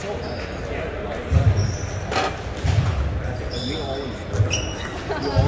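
Table tennis play in a large, echoing hall: a sharp click of the ball, short high squeaks and four dull thuds, over a steady background of chatter from other tables.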